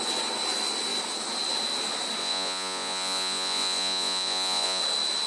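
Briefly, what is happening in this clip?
Monolayer blown film extrusion line running: a steady mechanical drone with a constant high-pitched whine over it.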